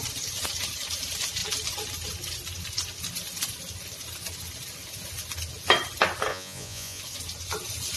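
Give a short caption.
Oil sizzling steadily in a nonstick frying pan with green chillies and seeds, stirred by a wooden spatula that scrapes and taps the pan.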